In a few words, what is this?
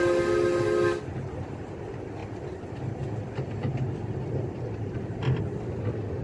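steam train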